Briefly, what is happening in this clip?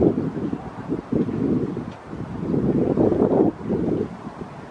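Wind gusting across the camera microphone: a loud, low rushing noise that swells and drops.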